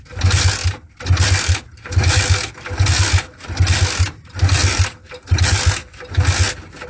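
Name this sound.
motorcycle engine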